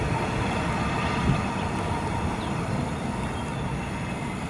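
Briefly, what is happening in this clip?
Freight train of container flat wagons rolling past at speed.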